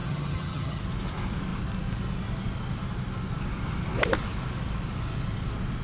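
Steady low outdoor rumble, with one sharp crack of a golf club striking a ball, followed by a short ring, a little over three and a half seconds in.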